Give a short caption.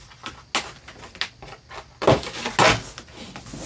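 Cardboard box flaps being pulled open, the packing tape tearing loose: a few light taps and rustles.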